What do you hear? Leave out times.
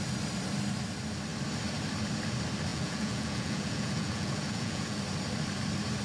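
Chicken and potato curry simmering in a pan: a dense, steady bubbling and sizzling over a low hum.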